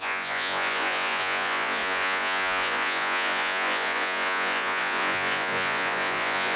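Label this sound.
applause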